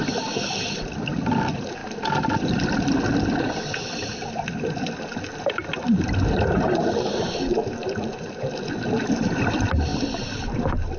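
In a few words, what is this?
scuba bubbles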